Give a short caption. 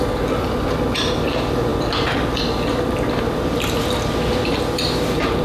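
Eating sounds of green-lipped mussels on the half shell: scattered light clicks and taps of a spoon and shells on a plate and sauce bowl, with soft wet mouth sounds of eating.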